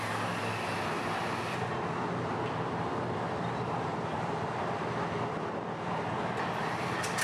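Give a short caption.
Top Fuel dragster's supercharged nitromethane V8 running in a pit warm-up, loud and rough.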